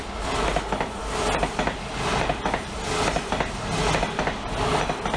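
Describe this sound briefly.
ICE 1 high-speed train's passenger cars passing at speed, with a dense, irregular clatter of wheels over the track.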